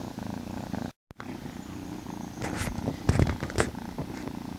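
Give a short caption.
A kitten purring steadily and faintly while it play-fights a hand, with a few sharp clicks and scuffs.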